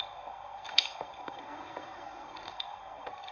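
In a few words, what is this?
glue gun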